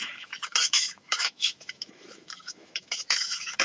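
Irregular small clicks, scrapes and rattles of hands working at the back of a metal-cased C1-93 oscilloscope, with a louder click a little after three seconds in.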